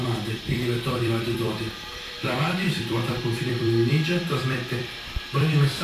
Ascolto il tuo cuore, città. I listen to your heart, city. Several chapters **SCROLL DOWN FOR ALL RECORDINGS** - “Outdoor market on Thursday in the square at the time of covid19” Soundwalk
“Outdoor market on Thursday in the square at the time of covid19” Soundwalk
Chapter CIV of Ascolto il tuo cuore, città. I listen to your heart, city.
Thursday, June 11th 2020. Walking in the outdoor market at Piazza Madama Cristina, district of San Salvario, Turin ninety-thre days after (but day thirty-nine of Phase II and day twenty-six of Phase IIB and day twaenty of Phase IIC) of emergency disposition due to the epidemic of COVID19.
Start at 11:24 a.m., end at h. 11:52 a.m. duration of recording 18’25”, full duration 28’15” *
As binaural recording is suggested headphones listening.
The entire path is associated with a synchronized GPS track recorded in the (kml, gpx, kmz) files downloadable here:
This soundwalk follows in similar steps to similar walk, on Thursday too, April 23rd Chapter LIV of this series of recordings. I did the same route with a de-synchronization between the published audio and the time of the geotrack because: